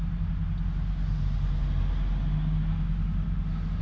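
Pickup truck engine idling steadily, a low even rumble heard from inside the cab.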